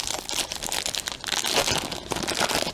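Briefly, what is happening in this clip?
Crinkly wrapper of a 1988 Score baseball card pack being torn open and pulled off the cards, with irregular crackling and tearing throughout.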